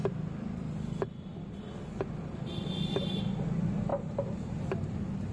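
Knife chops cutting watermelon on a board: sharp knocks with a short ring, about one a second, over a steady hum of street noise.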